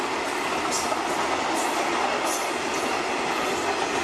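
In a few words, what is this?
freight train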